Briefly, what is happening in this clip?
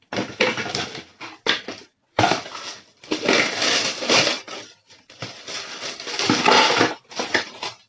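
Hands unpacking a box: paper packaging rustling and crinkling and a cardboard insert being handled, in irregular bursts with a few louder crackles and knocks.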